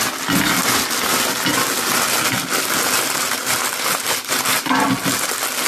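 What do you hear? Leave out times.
Plastic food bags crinkling as they are torn open and handled, with scattered clicks as potato wedges and chips are tipped into a plastic air fryer basket.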